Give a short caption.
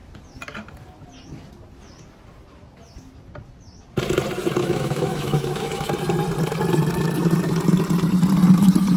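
Water from a tap pouring into a plastic soda bottle.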